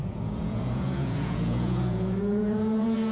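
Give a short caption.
Superbike engine accelerating hard through the gears.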